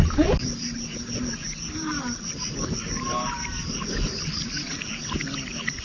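Insects calling steadily: a thin high-pitched buzz with a fast, evenly pulsing trill just below it, coming in about half a second in.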